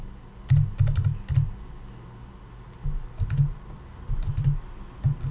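Computer keyboard typing: irregular keystrokes in two short runs, with a pause about one and a half seconds in.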